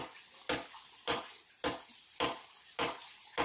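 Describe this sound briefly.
Hand tool striking wood in repeated sharp knocks.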